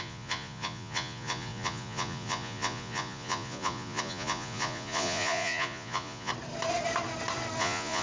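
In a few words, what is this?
fuel primer pump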